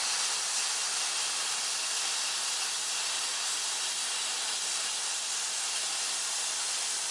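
Everlast Hatchet 60 plasma cutter, set to 50 amps with a 1 mm tip, cutting through 3/8-inch aluminum plate: the plasma arc hisses steadily.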